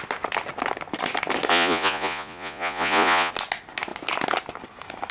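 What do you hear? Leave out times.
A LEGO Minifigures blind bag, a thin foil packet, crinkling and crackling as fingers handle and squeeze it. The crinkling comes in stretches, with a couple of short pauses.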